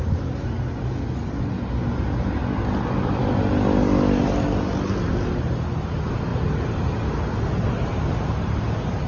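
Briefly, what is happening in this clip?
Street traffic: cars and motorcycles passing close by over a steady road hum, each one swelling and fading as it goes past.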